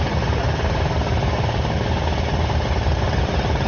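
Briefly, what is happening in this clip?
Girder launcher machinery running with a steady low mechanical rumble.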